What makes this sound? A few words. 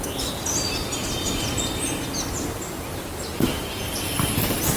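birds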